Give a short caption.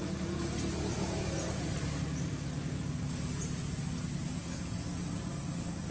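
A steady low engine hum with a few faint high ticks.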